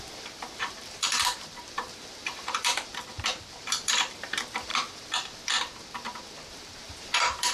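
Hand socket ratchet clicking in short bursts of strokes as it tightens the nuts on a motorcycle exhaust silencer's hanger mount, with a few metal clinks of the tool.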